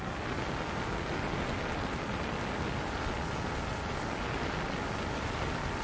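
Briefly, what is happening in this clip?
Quadcopter drone's electric motors and propellers whirring close by, a steady whine over a rushing noise.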